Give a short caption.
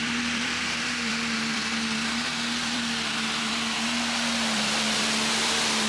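Modified John Deere pulling tractor's diesel engine at full throttle pulling a weight-transfer sled.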